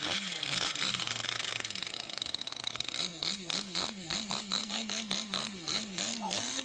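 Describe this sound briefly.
Several modified chainsaw engines of racing RC powerboats running hard together, their pitches rising and falling over each other as the throttles open and close, with one lower engine note wavering up and down at a steady pace.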